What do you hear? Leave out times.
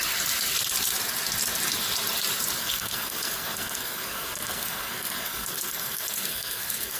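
Kitchen tap on a shower-spray setting running steadily, the spray splashing over hands and a wet piece of fabric and down into the sink, with many small spatters. The water is rinsing water-soluble stabiliser film out of machine-stitched lace.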